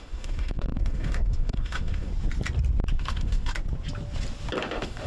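Deep, uneven rumble of wind buffeting the microphone, with scattered sharp clicks and knocks from fishing tackle as a caught blue catfish is unhooked over a bucket.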